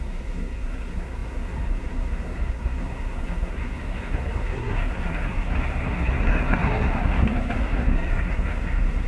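Street traffic heard from inside a stationary car: a steady low rumble, with a passing car's engine and tyre noise swelling about five and a half seconds in and another car coming in near the end.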